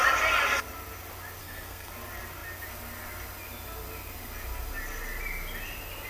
desk, mladinska, maribor - spoken words, stream, radio aporee
reading last words of this long text, listening ending moment, just before sending ...
Maribor, Slovenia, 2 July, ~10:00